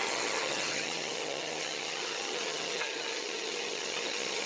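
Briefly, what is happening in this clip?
Abrasive chop saw grinding through a metal pipe, the cut-off disc throwing sparks: a loud, steady grinding whine.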